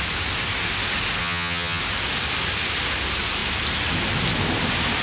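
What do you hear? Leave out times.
Steady rain falling on wet pavement: an even hiss with the odd sharper drop tick.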